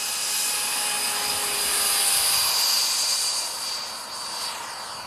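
Stumax 110 electric ducted fan on a SAVEX L39 model jet whining at full power during its takeoff roll: a steady high-pitched whine over a rush of air, loudest a couple of seconds in and fading a little near the end as the jet moves away.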